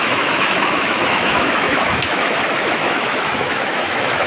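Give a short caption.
Shallow rocky stream running over boulders and stones.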